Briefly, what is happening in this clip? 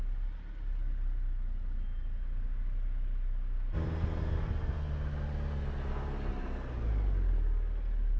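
Jeep Wrangler's engine running as the vehicle crawls off-road, with a steady deep rumble.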